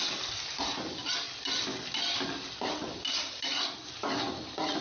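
Metal spatula stirring and scraping a thick chili paste (sambal terasi) frying in a wok, about two scraping strokes a second over a steady sizzle.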